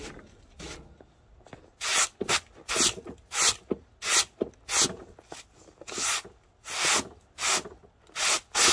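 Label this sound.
broom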